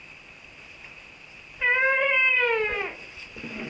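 A baby's single drawn-out wail, about a second long, holding its pitch and then sliding down as it fades.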